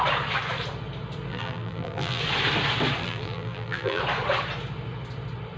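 Water sloshing and splashing in the wash tub of a twin-tub washing machine, in several short splashes and one longer wash of water about two seconds in, over a steady low hum.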